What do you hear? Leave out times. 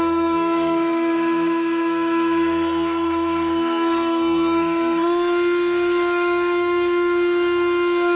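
Radio-controlled model aircraft's motor and propeller running steadily, a loud, even tone with many overtones heard up close from the onboard camera.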